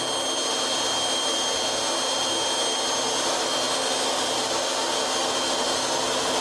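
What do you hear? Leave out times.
CNC router spindle running steadily with a high whine while the cutter takes a skim cut, facing the top of the stock flat.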